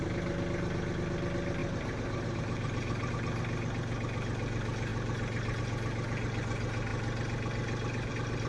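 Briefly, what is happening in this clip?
Orange compact tractor's engine running steadily at an even speed, close by, as it holds a lifted engine on its loader.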